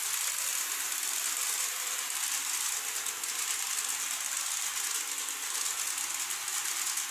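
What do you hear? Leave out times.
TOMIX 103-series model electric train running on plastic viaduct track: a steady, high-pitched rattling whir from its motor and wheels on the rails.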